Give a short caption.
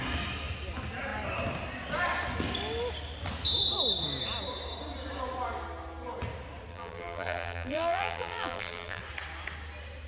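A basketball bouncing and being dribbled on an indoor gym floor in repeated sharp knocks, with players and spectators calling out in the echoing hall.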